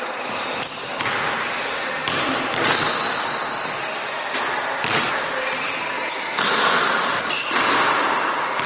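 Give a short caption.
A basketball bouncing and being dribbled on a hardwood gym floor, with a few sharp bounces standing out and short high sneaker squeaks from players cutting on the court.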